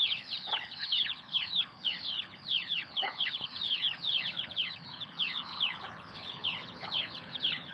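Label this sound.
chicks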